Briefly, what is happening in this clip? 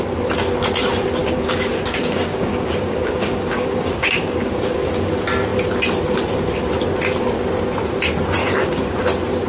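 Two people eating roti and chicken curry by hand: soft scattered chewing, smacking and small clicks of fingers tearing flatbread and touching steel plates.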